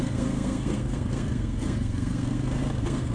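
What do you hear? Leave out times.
Single-cylinder engine of a 2014 Honda Rancher 420 DCT four-wheeler running under way at a fairly steady pitch, with only small changes in throttle.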